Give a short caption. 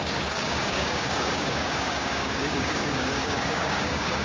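Steady hum of a factory test room full of running 3D printers, with voices talking in the background.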